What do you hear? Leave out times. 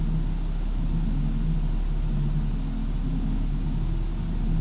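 Toyota 4Runner engine idling through a Flowmaster Super 40 exhaust: a steady, low exhaust rumble.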